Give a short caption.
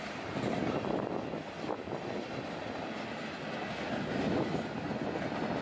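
Freight train cars (tank cars and covered hoppers) rolling past at close range, a steady loud rolling noise of steel wheels on rail with occasional sharp clacks as the wheels cross rail joints.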